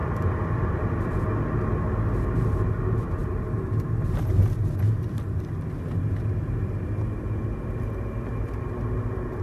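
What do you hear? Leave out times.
Lexus IS300's 2JZ-GE inline-six, breathing through a Flowmaster resonator and the stock muffler, running with a steady low rumble.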